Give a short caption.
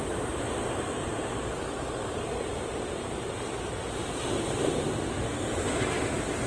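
Low surf breaking and washing over a rocky shore.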